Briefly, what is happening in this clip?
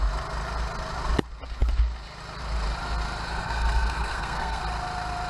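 Go-kart engine heard onboard while racing, running at speed with a steady note.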